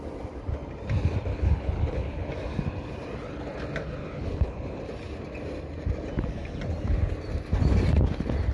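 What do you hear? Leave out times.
A bicycle ridden along a paved road, with wind rushing over the handlebar-mounted microphone and the bike and its wire front basket rattling.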